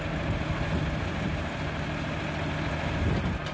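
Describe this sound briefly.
Peterbilt 320 garbage truck with a Wayne Curbtender side-loader body running while its lifting arm works.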